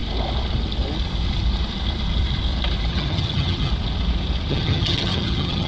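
Wind rumbling on the microphone over a steady hiss, with a click about two and a half seconds in and a short splash of water about four and a half seconds in as a bass is grabbed from the boat's livewell.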